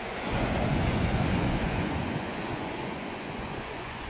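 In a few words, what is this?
ocean waves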